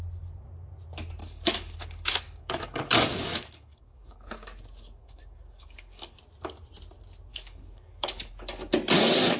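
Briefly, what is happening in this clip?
Mechanic's work in the engine bay of a Nissan/Infiniti 3.5 V6.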